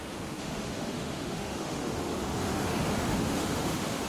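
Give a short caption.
Baltic Sea surf on a sandy beach.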